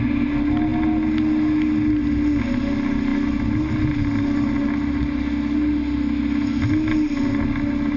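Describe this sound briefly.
Excavator engine and hydraulics running steadily, heard from inside the cab. The tone rises briefly several times as the hydraulics take load, swinging and tilting the gravel-spreading bucket.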